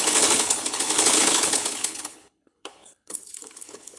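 Elgin JX-4000 domestic sewing machine running fast, stitching a decorative stitch as a test of its corrected threading, then stopping a little over two seconds in. A few scattered clicks follow.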